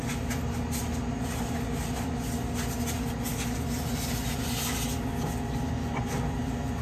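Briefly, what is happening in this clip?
Steady low machine hum, with a few light knocks and clicks of a silicone spatula against a stainless steel pan as cream is spread over the cookies.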